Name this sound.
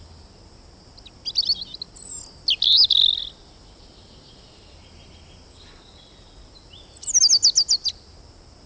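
songbird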